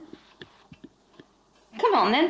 Netley, Hampshire, UK - 'Our First tape' 1965
This is transcription of reel to reel footage of my grand parents and great grand parents recorded in 1965, but transcribed late last year
Southampton, Hampshire, UK, November 2012